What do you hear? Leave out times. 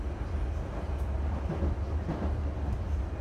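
An R68A subway car heard from inside while the train runs: a steady low rumble from the wheels and running gear.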